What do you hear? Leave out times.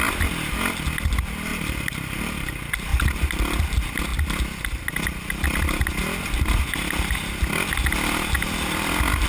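Off-road motorcycle running at speed over a rough dirt track, heard through a helmet camera, with heavy wind buffeting on the microphone and frequent knocks and clatter from the bumps.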